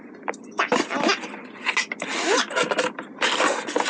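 Close handling noise: a series of sharp knocks and rustles as hands move and rub a canvas sneaker right by the microphone.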